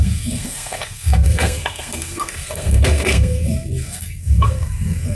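Light knocks and clicks of PVC pipes being handled and set down on a tiled floor, a few separate strikes, over a low thudding that repeats about every second and a half.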